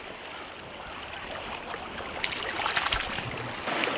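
Fast stream water running steadily, with a cluster of small water splashes and drips about two and a half to three and a half seconds in as a trout is handled in a landing net held in the water.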